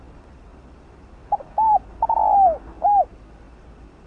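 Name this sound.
dove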